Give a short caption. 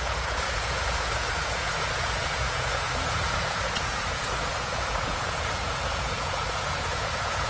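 Small waterfall rushing steadily over rock.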